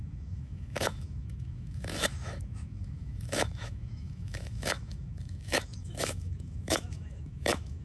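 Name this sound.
knife cutting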